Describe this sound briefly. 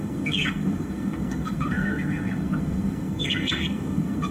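Budgerigars chattering: scattered short chirps and squawks.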